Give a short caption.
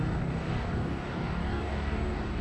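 Road traffic heard from a moving motorbike: a steady, loud rumble of engines and road noise as it passes trucks, a bus and cars held up in a traffic jam.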